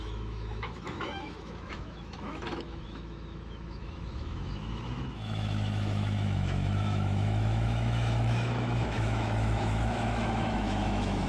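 Diesel engines running while a backhoe loader tips soil into a tractor trolley, with several sharp knocks in the first half. About halfway through, a louder, steady engine takes over: a Mahindra tractor's diesel engine pulling away under load with a trolley full of soil.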